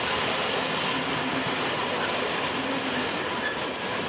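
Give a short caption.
Container freight train's loaded flat wagons rolling past at close range: a steady, loud noise of steel wheels running on the rails, with a few brief faint wheel squeals.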